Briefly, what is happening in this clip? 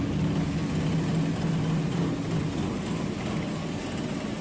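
Bano Premac 22-70 Hydro single-shaft shredder running as it shreds copper transformer coils.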